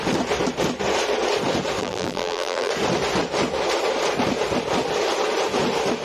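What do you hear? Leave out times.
Drum troupe beating frame drums with sticks in a fast, dense rhythm, over the hubbub of a large crowd.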